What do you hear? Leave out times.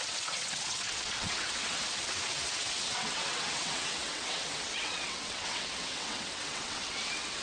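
Hail and heavy rain pelting down, a dense, steady hiss of ice pellets and water striking hard ground.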